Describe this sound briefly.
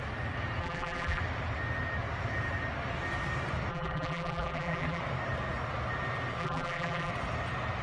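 Komatsu crawler bulldozers' diesel engines running under load as they push dirt. Backup alarms beep steadily at two different pitches.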